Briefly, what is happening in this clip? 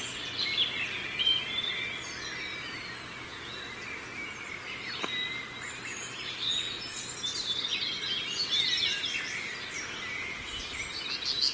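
Several songbirds singing and calling in woodland.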